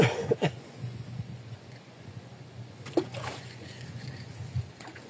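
Short splashes and knocks of water at the side of a small rowboat, from a hooked pike thrashing at the surface as it is played beside the boat. There are two brief bursts: one right at the start and one about two and a half seconds in.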